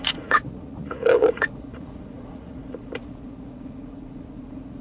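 A few sharp knocks and clicks as the body-camera wearer gets into the driver's seat of a patrol car, over a steady low hum in the car's cabin.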